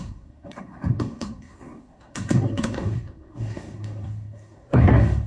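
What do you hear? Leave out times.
Wooden jig and fence being handled on a plywood table saw top: several wooden knocks and thuds.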